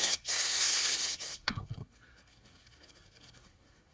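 Spray can hissing in two long bursts as master cylinder parts are sprayed clean, the second stopping about one and a half seconds in. A short clatter follows near two seconds.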